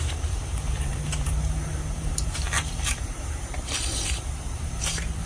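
WD-40 aerosol can spraying through its straw in several short hissing bursts, most of them in the second half, over a low steady hum.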